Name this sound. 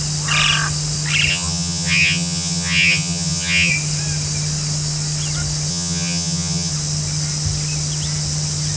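bird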